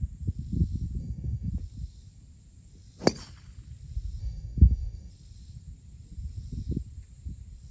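A golf driver striking a ball off the tee about three seconds in: one sharp, high click. Wind rumbles on the microphone, with a faint insect buzz pulsing about once a second.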